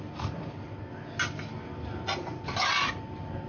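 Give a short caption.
A spoon clinking and scraping against a metal pot and ceramic bowls as boiled peas and potato are dished out: scattered clinks and short scrapes.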